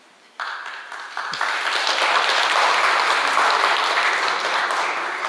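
Audience applauding, starting just under half a second in, swelling, then dying away.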